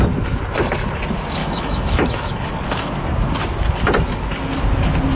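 Steady wind rumble on the microphone, with four sharp knocks and taps from hands working a shoe and its laces on a pickup truck's tailgate.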